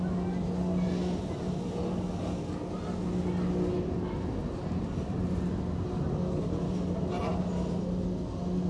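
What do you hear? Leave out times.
Tomorrowland Transit Authority PeopleMover car running along its track.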